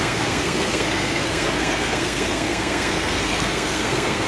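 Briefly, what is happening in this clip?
Heavy rain mixed with hail pelting steadily on the street, car roofs and stall awnings.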